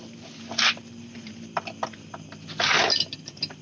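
Allen key clicking and scraping on a bolt in a motorcycle footrest bracket as it is tightened: scattered small metal clicks, a short scrape just under a second in and a longer, louder scraping rattle about three seconds in.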